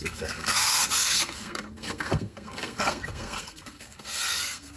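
Sandpaper rubbed by hand over the wooden staves of a barrel taiko shell, in uneven back-and-forth strokes with the loudest about a second in. This is light sanding to rub out the flat faces left between the staves.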